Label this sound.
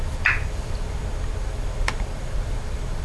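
trackpad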